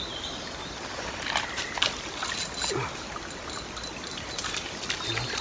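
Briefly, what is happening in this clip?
A bird calling against quiet woodland ambience: one short note.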